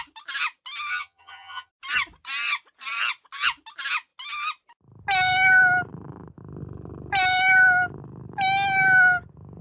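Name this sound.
animals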